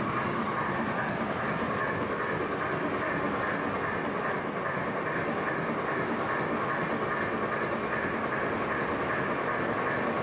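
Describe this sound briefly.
O gauge three-rail model train running, heard from a flat car behind the steam locomotive.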